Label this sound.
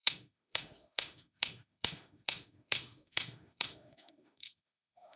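hammer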